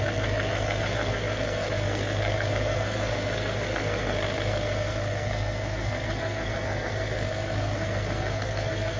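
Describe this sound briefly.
Audi S4 4.2 V8 (BBK) engine idling with a rapid, even tapping from the intake manifold, which comes from the runner-length flap ticking under the pulsing intake air.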